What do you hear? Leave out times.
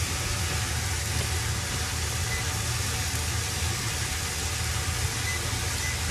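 Steady hiss of cooking on a Panasonic induction hob, with a low hum beneath, and a few faint short beeps as the hob's control buttons are pressed.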